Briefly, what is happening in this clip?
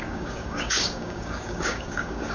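Eating sounds from two people gnawing braised pork back ribs: scattered lip smacks, sucking and small clicks of chewing, over a faint steady hum.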